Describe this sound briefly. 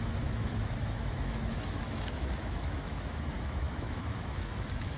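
Steady low rumble of outdoor background noise.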